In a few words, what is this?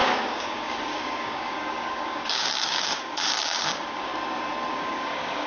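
welder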